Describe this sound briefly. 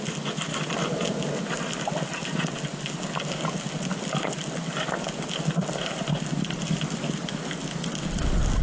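Underwater sound picked up through an action camera's housing: a steady hiss with scattered sharp clicks and a few louder knocks.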